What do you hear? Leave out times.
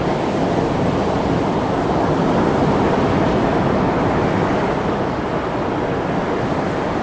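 Ocean surf.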